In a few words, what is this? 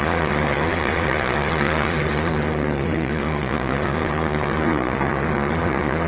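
engine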